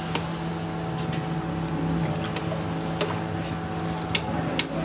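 Steady mechanical hum with scattered sharp metal clinks as a slotted steel skimmer works in a large steel pot of braised lamb and broth, lifting out meat with broth running off it.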